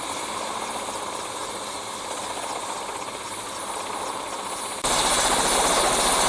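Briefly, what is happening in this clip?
Helicopter running.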